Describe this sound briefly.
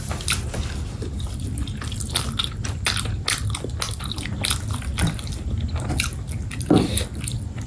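Close-up chewing of steamed chicken momos: wet mouth clicks and smacks over steady mastication.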